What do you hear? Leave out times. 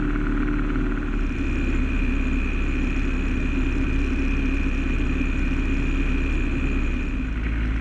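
Cockpit noise of a single-engine light aircraft's piston engine and propeller in flight on approach to the runway, a steady drone.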